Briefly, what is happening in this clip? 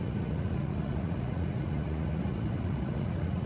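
Steady cabin noise of a Boeing 737-800 descending on approach, heard from a seat over the wing: a deep, even rumble of its CFM56-7B engines and rushing air, with a thin steady whine above it.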